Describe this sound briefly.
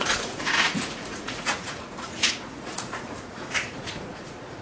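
Short irregular creaks and clicks from a tiller-board rig as a rope pulls an old Hoyt TD-3 recurve bow back to full draw.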